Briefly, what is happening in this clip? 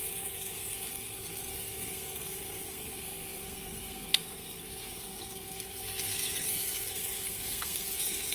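Soy-sauce and chilli dressing sizzling as it is spooned onto clams on a hot pan.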